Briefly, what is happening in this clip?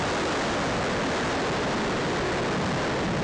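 Loud, unchanging rush of airflow and twin 90 mm electric ducted fans in flight, heard from an onboard camera at the nose of a large radio-controlled model jet.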